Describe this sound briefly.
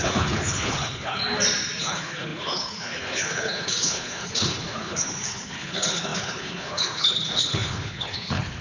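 Pickup basketball game in a large echoing gym: a basketball being dribbled on the indoor court in repeated bounces, with short high sneaker squeaks and players' voices calling out.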